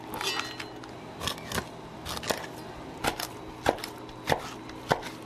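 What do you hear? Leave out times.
Kitchen knife cutting mackerel on a wooden cutting board.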